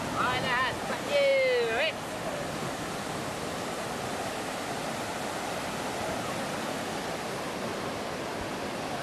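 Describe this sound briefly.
Steady wash of ocean surf on a beach.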